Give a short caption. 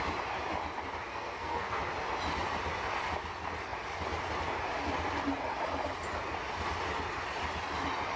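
WAP-7 three-phase electric locomotive and its passenger coaches passing at speed.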